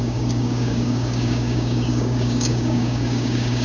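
Steady low hum of an indoor appliance or electrical background, with a few faint clicks and one brief high hiss about two and a half seconds in.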